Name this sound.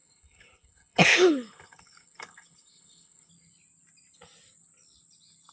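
cough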